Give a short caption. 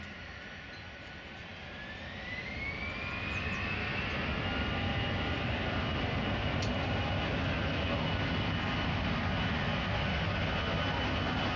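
Airbus A321-211 jet engines spooling up to takeoff power.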